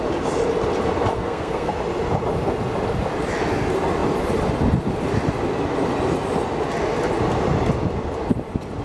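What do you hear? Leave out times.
Indian Railways WAP-class electric locomotive passing with its train, its rumble building as it nears.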